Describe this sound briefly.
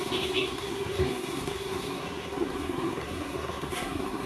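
Chicken pieces deep-frying in oil in a large wok over a commercial gas burner: a steady rush of burner and sizzling oil with a constant hum.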